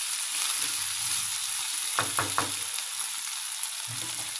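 Diced pumpkin sizzling in oil in a kadai on the stove, a steady hiss. A little after halfway, three quick clicks.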